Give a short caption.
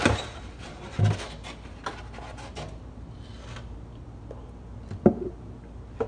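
Foam egg carton being handled and opened, with squeaky scraping and rubbing as the lid is pulled back and the eggs are reached for.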